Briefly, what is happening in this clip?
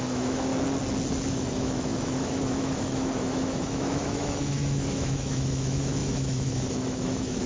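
Electric motors and propellers of a 3DR hexacopter in flight, heard from a camera taped to one of its arms: a steady buzzing drone whose pitch wavers slightly as the motors adjust.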